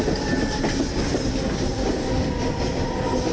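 Mumbai suburban electric local train running, heard from its open doorway: a steady loud rumble and clatter of wheels on the track, with a steady motor hum.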